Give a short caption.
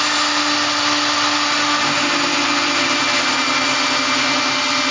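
CNC router spindle with a 2 mm diamond-toothed cutter milling 2 mm fibreglass (GFK) plate, together with the dust-extraction vacuum drawing through the brush shroud.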